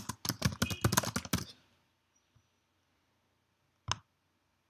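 Typing on a computer keyboard: a quick run of keystrokes for the first second and a half or so, then a single mouse click about four seconds in.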